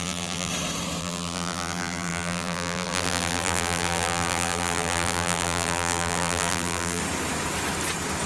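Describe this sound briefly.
Kubota combine harvester running: a steady diesel engine hum under the whir and rush of its cutting and threshing machinery.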